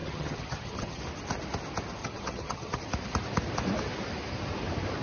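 Steady wind and surf noise, with a quick run of sharp clicks, about four a second, from about a second in until about three and a half seconds in.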